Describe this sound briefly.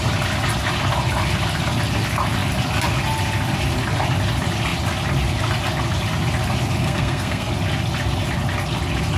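Steady rushing background noise, with a few sharp clicks and ticks of a carving knife against a metal tray as a roast duck is cut up.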